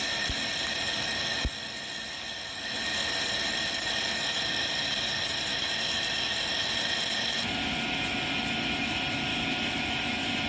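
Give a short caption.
Hankook PROTEC-9NC CNC lathe making a roughing cut on a stainless steel roll, the cutting insert working under flowing coolant: steady machining noise with several high steady tones.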